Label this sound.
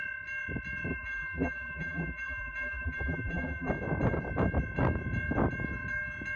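crossing bell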